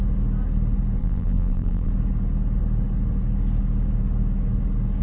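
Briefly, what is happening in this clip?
A vehicle engine running at low revs, heard from inside the cab as a steady low rumble.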